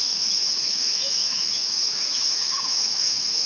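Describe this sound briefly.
A steady, high-pitched chorus of insects, unbroken throughout.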